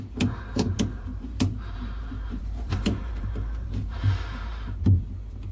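Light clicks and taps from the metal fuel filler pipe and its hose clamp being handled and seated in the rubber collar, about eight of them at uneven intervals.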